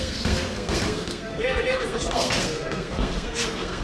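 Boxing gloves landing with dull thuds in a close-range sparring exchange, a handful of punches spread through the moment, with voices in the background.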